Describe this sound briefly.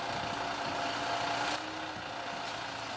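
Single-car KiHa 2400-series diesel railcar running in and braking to a stop.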